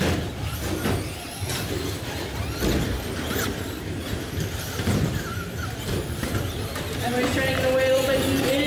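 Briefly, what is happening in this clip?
Electric Traxxas Slash short-course RC trucks racing on a carpet track: motors whining and tyres squealing.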